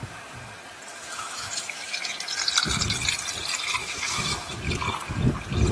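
Water poured from a plastic bottle into a small camping cook pot, a thin trickle splashing inside the pot, starting about one and a half seconds in. A few soft low thumps of the pot being handled come near the end.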